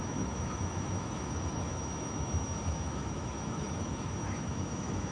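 Steady rumble of a Breda light rail car running along the line, heard from inside the car, with a constant thin high whine over it.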